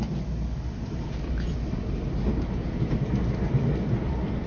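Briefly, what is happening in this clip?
Inside the cabin of a moving electric train: the steady running rumble of wheels on rail, with faint scattered clicks from the track.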